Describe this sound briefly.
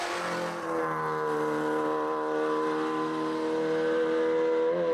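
Škoda Fabia hill-climb car's engine revving hard as it climbs.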